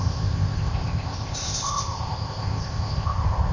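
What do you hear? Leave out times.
Outdoor ambience.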